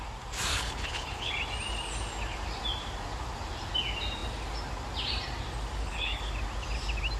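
Small birds chirping in short, repeated calls over a steady low rumble, with a single sharp click about half a second in.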